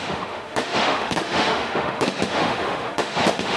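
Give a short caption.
Comet Extasy (Red Goose) 25 mm, 30-shot firework battery firing.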